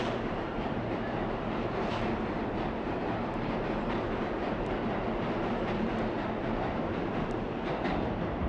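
R160 New York City subway train moving past along the platform: a loud, steady rumble and rattle of steel wheels on rail over a steady hum, with scattered sharp clicks.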